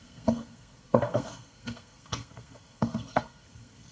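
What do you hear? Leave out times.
Hands handling a small white cardboard accessory box and opening its flap, with a handful of short scattered taps and knocks of cardboard against the table.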